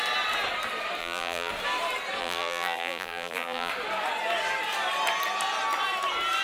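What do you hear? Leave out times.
Crowd of boxing spectators shouting and calling out to the fighters, many voices overlapping at a steady level.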